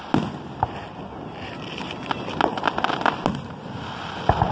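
Aerial firework shells bursting overhead: a string of sharp bangs, the loudest about a third of a second in and about three and a half seconds in, with smaller pops between them.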